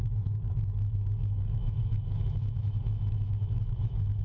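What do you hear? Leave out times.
Steady low wind rumble buffeting the microphone of a handlebar-mounted camera on a road bicycle riding at speed.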